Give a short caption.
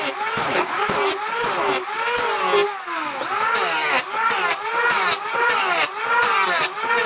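Corded electric hand planer running, its motor pitch dipping and recovering with each quick pass over a small board.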